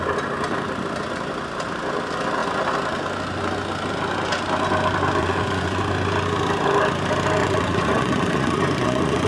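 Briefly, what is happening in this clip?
City street traffic.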